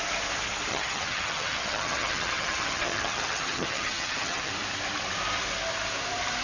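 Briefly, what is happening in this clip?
Steady splashing hiss of running water from a stone fountain.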